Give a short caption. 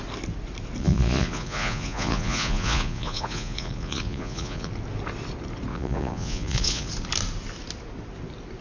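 Close-miked biting and chewing of a cheese-stuffed bread. A handful of sharp, crunchy bites at intervals stand out over continuous wet chewing.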